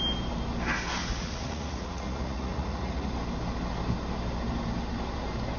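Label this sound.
engine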